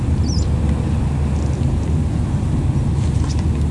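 Low, steady rumble of a passing ship's engine.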